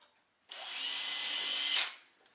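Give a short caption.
Cordless drill pre-drilling holes overhead for timber pelmet brackets, in two steady bursts.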